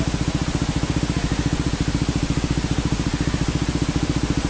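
KTM RC390's single-cylinder engine idling steadily: a low, even, rapid pulsing.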